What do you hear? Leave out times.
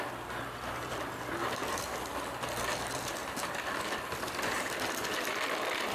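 Bicycle wheels rolling over a gravel driveway.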